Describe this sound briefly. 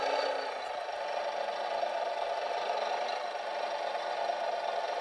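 A radio-controlled Volvo L250 wheel loader's electric drive and hydraulic pump running with a steady whine. The whine dips in pitch and recovers several times as the fork moves the weight.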